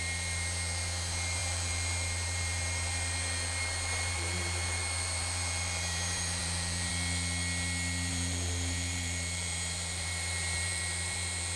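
Cordless mini rotary polisher (Flex PXE) running steadily with a small pad against car paint, a constant electric motor whine over a low hum, as a scratch in the door's clear coat is polished out.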